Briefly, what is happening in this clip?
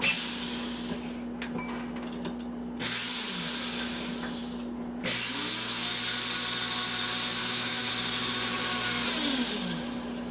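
Small electric blade grinder run in four separate pulses with rests between.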